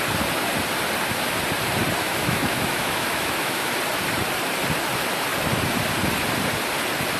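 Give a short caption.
Mountain stream rushing over rocks and through small rapids, a steady wash of water noise.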